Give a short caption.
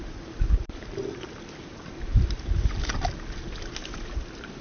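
Sambar stag heaving itself up out of a mud wallow: mud and water sloshing and splashing.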